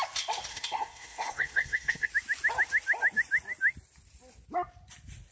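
Small dog yipping several short times, with a quick run of high, rising chirps about six a second over the middle of it.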